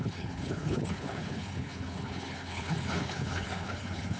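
Caterpillar excavator's diesel engine running steadily, a low even hum.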